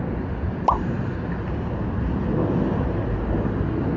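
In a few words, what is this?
pop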